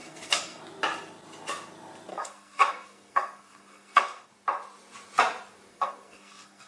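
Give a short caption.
Nessmuk knife shaving and trimming a willow board flat.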